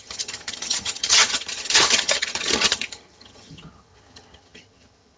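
Foil wrapper of a Panini Chronicles football card pack being torn open and crinkled, a dense crackle for about three seconds, loudest around the middle, then fading to faint rustling.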